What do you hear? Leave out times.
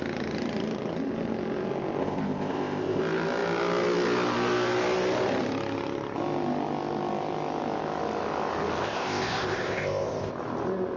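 Vintage DKW two-stroke racing motorcycle engines running at speed, several overlapping and rising and falling in pitch.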